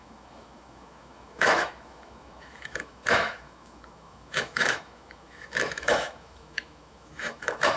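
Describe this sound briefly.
Hand chisel paring walnut.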